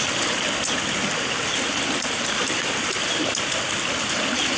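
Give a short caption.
Close-up eating sounds.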